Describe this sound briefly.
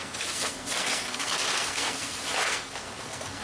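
Chicken and vegetables sizzling in a frying pan, a steady hiss.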